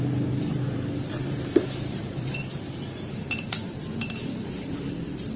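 Steel ruler clinking and tapping against a badminton racket's shaft and grip while it is laid alongside to measure the balance point: one sharp click about one and a half seconds in, then a few lighter ticks a couple of seconds later, over a low background drone.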